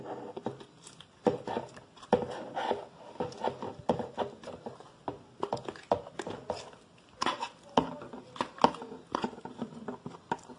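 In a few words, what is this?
slime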